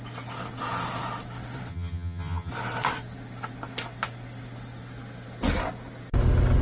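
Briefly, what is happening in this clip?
A fine-toothed hand saw rasps through a wooden dowel in short strokes.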